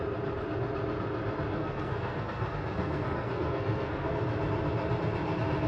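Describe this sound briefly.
Approaching steam train heard from down between the rails.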